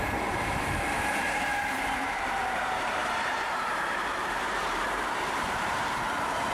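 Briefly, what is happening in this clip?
An intermodal freight train of flat wagons loaded with lorry semitrailers rolling past close by: a steady, loud rumble of wheels on rail, with a few thin whining tones from the wheels riding over it.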